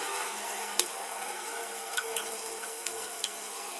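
Chicken pieces shallow-frying in a little oil in a pan, a soft steady sizzle, with a few light clicks of metal tongs against the pan as the pieces are turned over.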